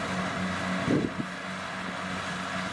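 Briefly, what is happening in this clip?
Kubota DC-70 Plus rice combine harvester working through standing rice: its diesel engine runs steadily under load with a constant hum, over the whir of the threshing and straw-discharge machinery and irregular low knocks.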